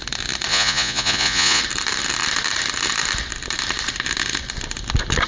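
Ground fireworks going off: a fountain hissing under a dense crackle of many small pops, loudest in the middle, with two louder bangs in quick succession near the end.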